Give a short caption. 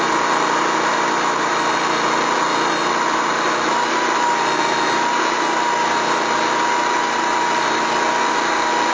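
Lucas Mill portable swing-blade sawmill running steadily, its petrol engine driving the circular blade through a madrone burl to cut a slab, with a steady whine throughout.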